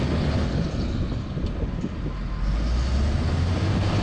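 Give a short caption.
Caterpillar D6H Series II bulldozer's six-cylinder diesel engine running steadily as the dozer works.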